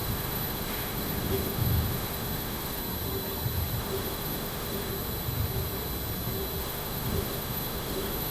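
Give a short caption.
A loud, steady rushing noise that does not change at all, with a faint high-pitched whine running over it.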